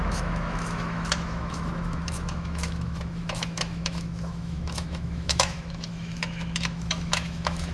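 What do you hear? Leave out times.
Hand ratchet and sockets clicking and clinking at irregular moments as valve cover bolts are run down and tightened, over a steady low hum.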